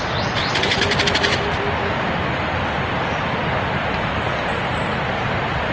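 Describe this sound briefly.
Forest ambience.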